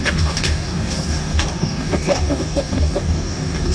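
A flock of hens and roosters clucking in short, repeated low notes as they feed.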